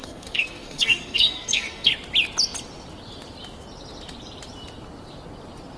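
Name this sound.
bird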